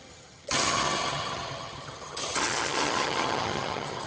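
Two sharp racket strikes on a badminton shuttlecock, about two seconds apart, the second louder, each ringing out in the echo of a large sports hall.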